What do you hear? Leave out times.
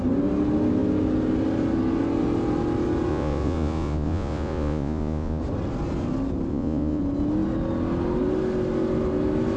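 Stadium Super Truck's V8 engine heard from inside the cabin at racing speed, revving up and falling back again and again through gear changes.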